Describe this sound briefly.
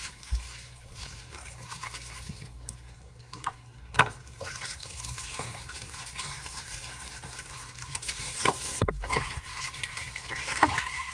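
Water running and trickling in a box turtle's water setup, with several short, sharp splashes or knocks scattered through.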